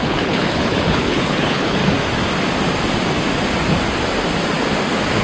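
Steady rush of several thin waterfalls pouring into a pool.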